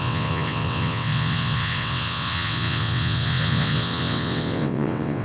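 Sport-fishing boat at sea: a low steady engine hum under a strong hiss of wind and water, with a wavering high whine over it. About four and a half seconds in, the hiss and whine drop away abruptly, leaving quieter wind and water.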